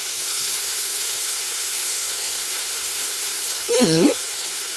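Potato sticks frying in hot oil in a small non-stick pan, with a steady sizzle. About four seconds in, a short pitched sound dips and rises again over the sizzle.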